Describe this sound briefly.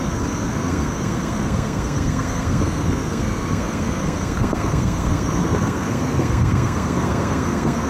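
Steady high-pitched insect chorus in late-summer vegetation, over the faint low rumble of a freight train approaching in the distance.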